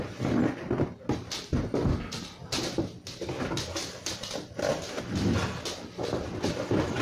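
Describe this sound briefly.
Cardboard box being opened and handled: flaps pulled back, with rustling, scraping and sharp knocks.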